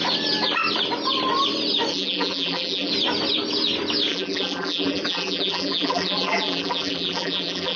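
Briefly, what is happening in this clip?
A flock of chickens clucking and calling continuously as they crowd a bowl of rice and feed, with a dense chatter of rapid calls and a few short rising calls.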